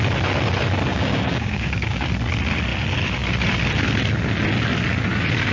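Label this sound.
artillery fire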